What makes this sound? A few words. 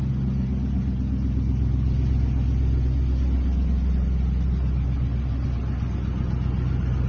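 truck engine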